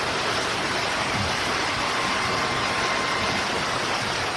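Steady hiss of the recording's background noise in a pause in the speech, with a faint thin tone heard briefly about halfway through.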